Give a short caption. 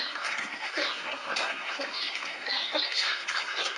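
Continuous scratchy rustling and crackling inside an American kestrel nest box lined with wood shavings, as the kestrels shift about on the shavings.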